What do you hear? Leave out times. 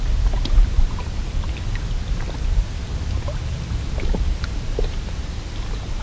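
Wind buffeting the microphone as a low, gusting rumble, with small waves lapping against the rocky lakeshore and a few faint scattered clicks.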